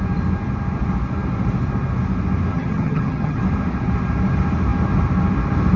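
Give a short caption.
A PATCO Speedline railcar running at speed, heard from inside the car.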